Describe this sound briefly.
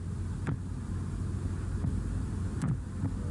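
Scattered computer keystrokes and mouse clicks, a dozen or so at irregular intervals, over a steady low hum.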